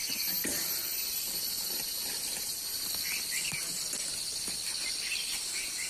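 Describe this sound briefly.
A steady, high-pitched chorus of insects buzzing and trilling.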